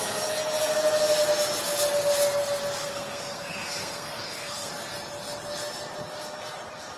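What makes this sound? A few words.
RC jet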